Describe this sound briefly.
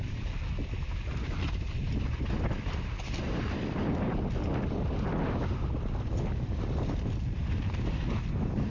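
Wind rushing over a GoPro's microphone during a fast mountain bike descent, a steady heavy rumble, with tyres rolling over dirt and frequent clicks and rattles from the bike over rough trail.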